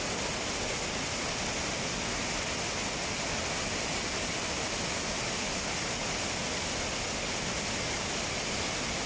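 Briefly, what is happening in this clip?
Waterfall pouring in several streams over mossy rock ledges: a steady, unbroken rush of falling water.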